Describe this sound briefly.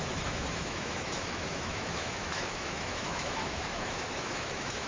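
Heavy rain pouring steadily, with a low rumble underneath and a few sharp ticks scattered through.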